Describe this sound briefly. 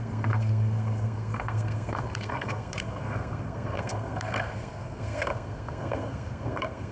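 Kittens playing on wooden decking around a plastic ball-track toy: scattered light clicks, taps and scrapes of paws, claws and plastic.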